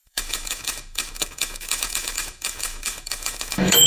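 Typewriter keys clacking in an uneven run of about twenty strokes as a title is typed out, then the carriage bell dings once near the end and rings on.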